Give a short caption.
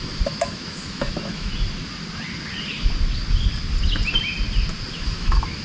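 Insects droning steadily at one high pitch.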